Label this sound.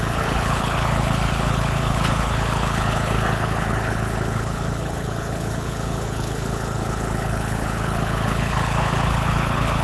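riding lawn mower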